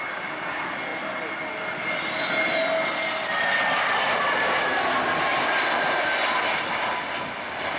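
An Airbus A320neo airliner's CFM LEAP-1A turbofans on final approach, the jet noise swelling to its loudest midway as the aircraft passes low overhead. Whining tones slide down in pitch as it goes by, and the noise eases off near the end.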